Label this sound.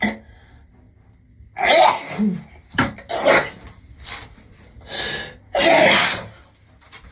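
sneeze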